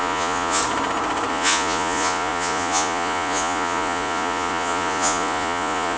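Film projector running with a steady mechanical whir, broken by a few sharp clicks spread unevenly through the stretch.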